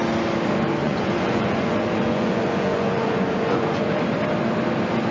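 Steady hum of motor traffic with a constant low engine drone under it, even throughout with no sudden events.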